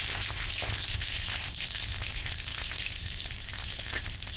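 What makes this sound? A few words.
pouring water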